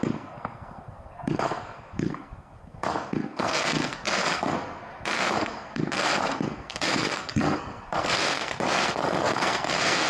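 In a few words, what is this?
fireworks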